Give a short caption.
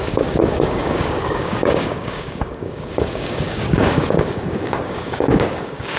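Fireworks and firecrackers going off: a scattered, irregular run of sharp pops and cracks.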